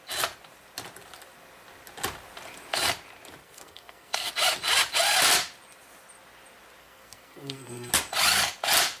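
A cordless driver with a socket on an extension spins down the cylinder head bolts of a 1988 Evinrude 55 hp outboard, snugging them before torquing. It runs in short bursts, several in a row, the longest about a second and a half midway.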